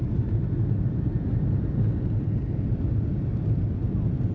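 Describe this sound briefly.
Cabin noise inside a Boeing 737-900 on the ground.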